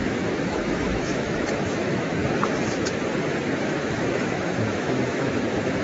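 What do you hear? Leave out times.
Steady rush of a river's current.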